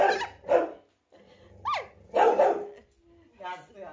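Dog barking in loud short bursts: a run of barks in the first second, then a high yelp that bends up and down and leads into another burst about two and a half seconds in. It is barking at an electric mosquito-swatter racket held close to it, a racket that has given it a shock before.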